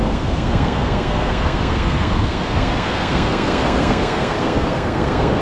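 Ocean surf breaking and washing steadily, with wind buffeting the microphone.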